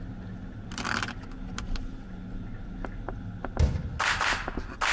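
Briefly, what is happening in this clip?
Steady low hum of small window-mounted ventilation fans.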